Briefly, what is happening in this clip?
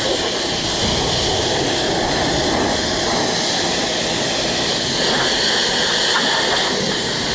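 Pressure washer wand spraying water at a zero-turn mower's tyres and deck, a steady hiss.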